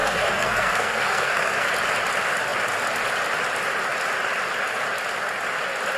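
Live audience applauding: dense, steady clapping that eases off a little over the seconds.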